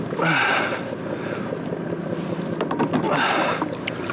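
A hooked yellowtail splashing at the surface beside a kayak as it is brought in, with a few sharp knocks against the boat or gear about three seconds in.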